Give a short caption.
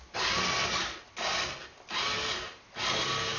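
A toy Dalek's small electric motor and gears whirring in stop-start bursts as it turns and moves.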